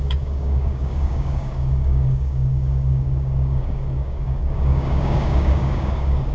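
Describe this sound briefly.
Strong wind rumbling against a chairlift's closed bubble hood and the microphone, a loud, steady low rumble.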